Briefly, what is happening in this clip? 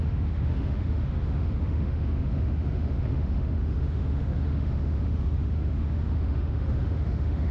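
Motorcycle engine running steadily under way, a low even hum with wind noise over it.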